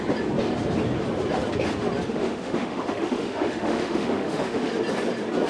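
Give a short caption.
Passenger train car rolling along the track, heard from aboard: a steady loud rattling run of wheel noise with many sharp clicks and clacks from the wheels passing over the rails.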